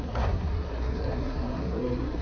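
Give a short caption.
Scania K320UB city bus's rear-mounted diesel engine and drive noise heard from inside the cabin as the bus drives.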